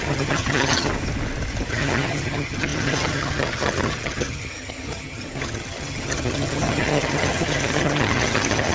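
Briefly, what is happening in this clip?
Wind rushing over the camera microphone as a mountain bike descends a dirt trail, with its tyres rolling over dirt and rock and scattered knocks and rattles from the bike over bumps.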